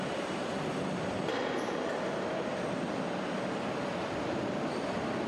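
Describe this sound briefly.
Apple sorting and packing line running: a steady mechanical noise of roller conveyors and drive motors with a constant hum.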